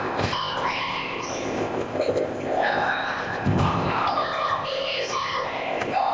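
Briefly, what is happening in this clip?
Basketball dribbled and bouncing on a hardwood gym floor during a game, with voices calling out throughout, all echoing in a large gymnasium.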